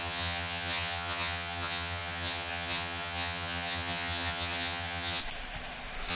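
Irregular clicks of a computer mouse and keyboard, a few in each second, over a steady low hum.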